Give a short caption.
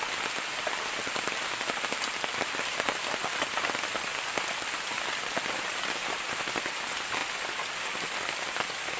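Steady rain falling on forest foliage and leaf litter: an even hiss with many small drop ticks.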